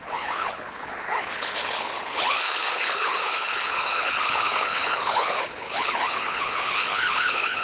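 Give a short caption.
An FTX Vantage RC buggy's 2950kv brushless motor and shaft drivetrain whining as it runs on asphalt, the pitch rising and falling again and again as the car speeds up, slows and passes.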